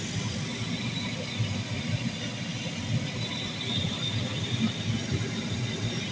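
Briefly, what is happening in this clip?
Newly fitted A/C blower motor of a Komatsu PC400 excavator running steadily: a continuous low rumble with a hiss of moving air above it. The replacement blower is working properly.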